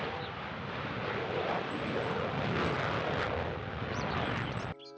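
Twin-engine F/A-18 Super Hornet fighter jet taking off: a loud, steady jet engine noise as it rolls down the runway and lifts off. The noise cuts off suddenly near the end.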